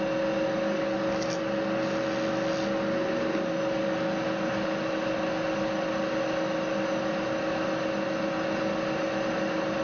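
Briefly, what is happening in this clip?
Bridgeport milling machine running steadily with a drill in its chuck boring a grub-screw hole into a metal bush. It gives an even, pitched mechanical hum.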